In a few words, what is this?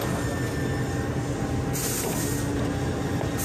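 lasting machine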